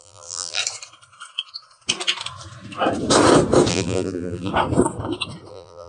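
Close-up eating sounds: chewing and noodle slurping, with crisp crunches of leafy greens in irregular bursts, loudest about three seconds in.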